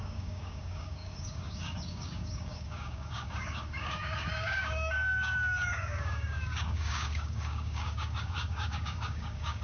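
Muscovy ducks calling in raspy voices: a run of short calls with pitch glides about three and a half to six and a half seconds in, the loudest part, with fainter calls a little before.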